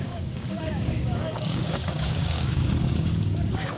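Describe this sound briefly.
Quad bike (ATV) engines revving up and down as the quads churn through deep mud, with people's voices over them.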